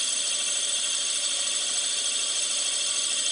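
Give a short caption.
CNC lathe turning the bore of a cast-aluminium Holset HE351VE turbo compressor housing: the spindle runs steadily with a high whine while the tool cuts.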